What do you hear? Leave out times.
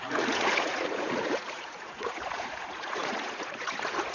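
Splashing in river water as a hooked Atlantic salmon thrashes at the surface, over the steady rush of the river.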